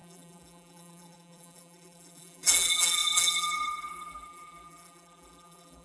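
Temple bell struck three times in quick succession about two and a half seconds in, then ringing out with a clear tone that fades away over about three seconds.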